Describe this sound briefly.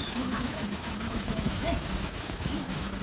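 A steady chorus of insects trilling, a high-pitched, fast-pulsing buzz that goes on without a break, with faint low rumbles underneath.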